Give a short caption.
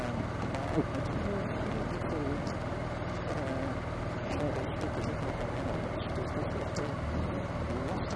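Honda ST1300 Pan European's V4 engine running steadily at low town speed, with road and wind noise, heard from the rider's position.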